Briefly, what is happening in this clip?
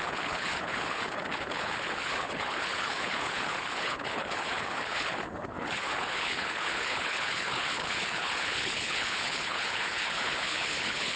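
Steady, loud rush of airflow buffeting the microphone of a GoPro riding on a Skywalker X5 flying-wing RC plane in flight, with the top of the hiss dipping briefly a few times.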